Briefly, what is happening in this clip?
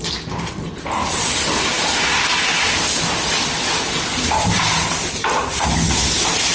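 Water spraying from a hose's spray nozzle onto a horse.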